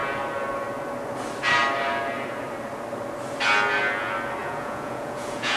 Stapelhuisstraat, Leuven, Belgien - Leuven - Maaklerplek - sound installation
Inside a high tube architecture - the sound of a sound installation by Cgristoph de Boeck entitled "Surfaces" - part of the sound art festival Hear/ Here in Leuven (B).
international sound scapes & art sounds collecion
Vlaams-Brabant, Vlaanderen, België / Belgique / Belgien, April 2022